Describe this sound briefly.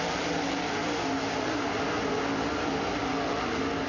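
Super late model dirt-track race cars running hard, several V8 engines at once. Their pitch rises and falls as the cars power through the turns and down the straights.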